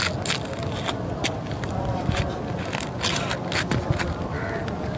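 Spinning rod and reel being handled close to the microphone: a dozen or so irregular sharp clicks and taps over a steady low background noise.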